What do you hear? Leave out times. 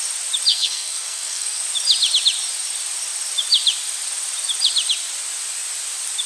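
Insect chorus.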